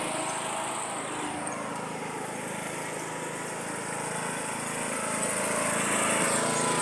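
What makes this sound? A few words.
lawn mower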